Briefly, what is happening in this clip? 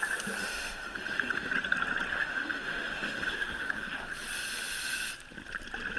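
Underwater recording of scuba divers.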